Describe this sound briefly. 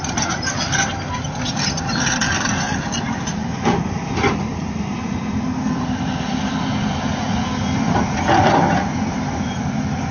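Heavy diesel construction machinery running steadily.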